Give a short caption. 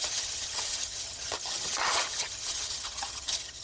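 Thin plastic shopping bag crinkling and rustling as a hand rummages in it.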